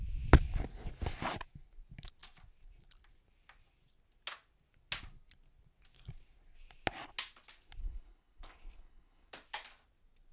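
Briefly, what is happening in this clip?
Irregular clicks, taps and rustling from objects being handled close to the microphone.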